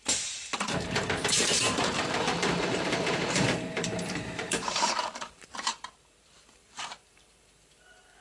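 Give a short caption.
Plastic bottle blow moulding machine running in two stretches with dead silence between them: a steady mechanical clatter with a low hum, and one short loud burst in each stretch.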